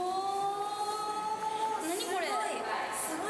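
A woman's voice drawing out a long exclamation on a held, slowly rising note, then quick up-and-down swoops of pitch from voices about halfway through, in a large domed hall.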